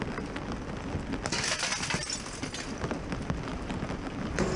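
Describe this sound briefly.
Steady rain falling, with scattered knocks and clatter.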